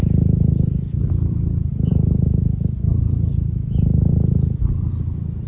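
Domestic tabby cat purring close to the microphone: a low rumble that swells and dips every second or two as the cat breathes in and out.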